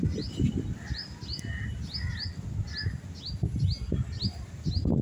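Small birds chirping: a steady run of short, high, downward-falling chirps, two or three a second. Underneath is a low, gusty rumble that swells loudly near the end.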